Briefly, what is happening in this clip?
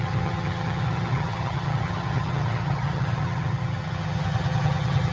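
Detroit 450 hp diesel engine of a 1991 Pierce Arrow aerial fire truck idling steadily, with an even low throb.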